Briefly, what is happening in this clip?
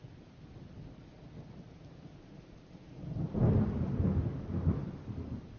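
Thunderstorm: steady rain hiss with two long rolls of thunder.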